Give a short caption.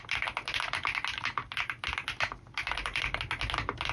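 Fast, continuous typing on an Owlab Mr.Suit mechanical keyboard fitted with KTT FBB F1 switches lubed with Krytox 205g0, GMK Serenity keycaps and EPT plate foam. It is a dense run of keystrokes with a couple of brief pauses.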